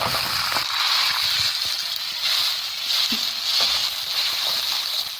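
Wet boiled spaghetti dropped into hot oil in a kadhai, sizzling hard. The sizzle starts suddenly and stays steady.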